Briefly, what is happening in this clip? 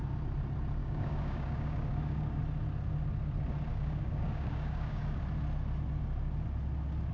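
Heavy diesel engine running steadily with a deep hum, its note shifting slightly a few times.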